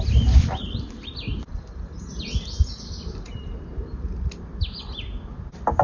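Wild birds chirping in short, bending calls, with low thumps and handling noise near the start and again about six seconds in.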